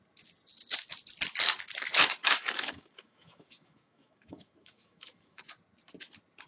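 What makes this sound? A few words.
card pack wrapper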